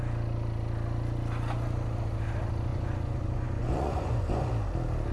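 Inline-twin motorcycle engine running steadily at an even speed.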